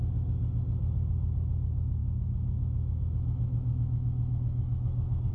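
Subaru GC8 Impreza's rebuilt flat-four engine running at a steady idle, with the hood open.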